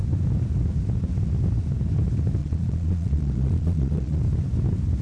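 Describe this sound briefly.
Wind buffeting the microphone on a moving boat, a steady low rumble, with the running noise of boats on the water mixed underneath.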